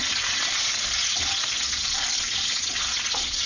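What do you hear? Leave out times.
Urad dal, mustard seeds, dried red chillies and curry leaves sizzling in hot oil in a frying pan while a wooden spatula stirs and scrapes through them, the tempering as the dal browns.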